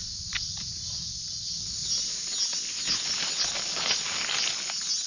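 Footsteps rustling and crunching through forest leaf litter in irregular short ticks, with insects chirring steadily in the background.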